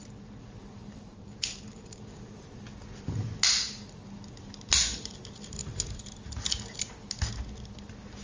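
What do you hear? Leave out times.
Victorinox Explorer Swiss Army knife tools being opened and snapped shut on their springs.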